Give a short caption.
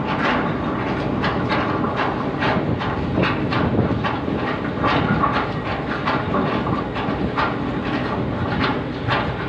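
Ship's anchor windlass heaving up the anchor chain.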